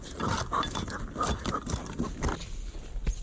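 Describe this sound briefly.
Digging in loose soil: crunching and scraping of earth and clods.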